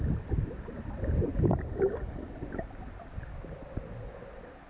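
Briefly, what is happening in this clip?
Muffled underwater water noise picked up by a camera in a waterproof housing: a dull, uneven rumble of moving water with irregular low thumps and sloshing.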